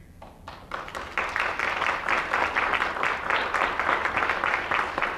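Audience applauding, a dense patter of many hands clapping that starts about half a second in and quickly builds.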